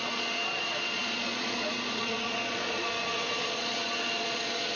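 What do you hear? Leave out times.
Machinery running steadily: an even hiss under several constant humming and whining tones that fade in and out a little, without stopping.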